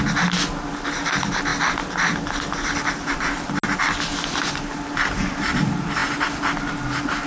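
Pencil writing on paper: faint, irregular scratching strokes as a word is written out by hand.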